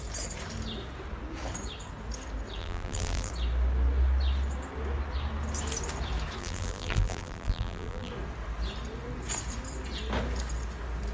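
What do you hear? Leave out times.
Two dogs, a pit bull and a black dog, play-fighting: scuffling on dirt with dog noises, broken by many short sharp scrapes and knocks.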